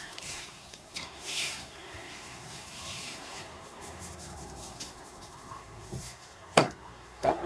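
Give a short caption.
Hands rubbing salt and seasoning into the skin of raw whole chickens in a stainless steel bowl: soft, scratchy rubbing.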